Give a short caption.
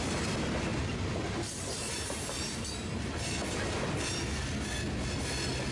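Loaded coke hopper cars of a freight train rolling past close by, their steel wheels clacking steadily over the rail joints, with a high wheel squeal that comes and goes.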